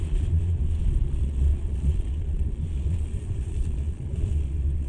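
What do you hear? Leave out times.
Moving passenger train: a steady deep rumble of wheels running on the rails with a rushing hiss, and a few brief louder knocks.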